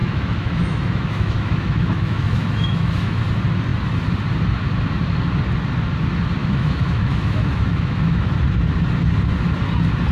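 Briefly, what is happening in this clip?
Passenger train running at speed, heard from inside the car: a steady low rumble of wheels on the track, with a few sharp clicks.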